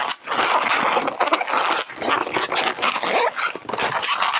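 Inflated 260 latex twisting balloon squeaking and rubbing under the hands as bubbles are twisted and locked together, with a brief pause about a third of a second in.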